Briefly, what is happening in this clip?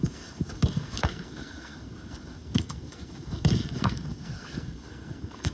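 Soccer ball being touched and struck by a goalkeeper's feet on artificial turf during a footwork drill.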